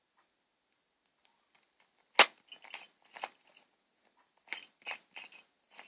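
Layers of a stiff plastic Rubik's Cube being twisted by hand: clusters of clicking and rattling as the faces turn, with one sharp, loud click about two seconds in.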